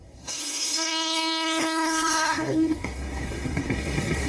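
A locomotive's horn sounds one long blast of about two seconds. It is followed by the rumble and wheel clatter of the train passing close by on the tracks, with a faint wheel squeal near the end.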